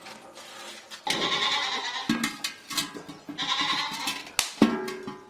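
Two drawn-out wavering animal calls, the first about half a second in and the second about midway, followed by two sharp knocks.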